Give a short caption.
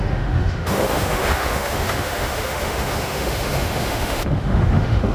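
Muddy storm runoff gushing out of a drain outlet.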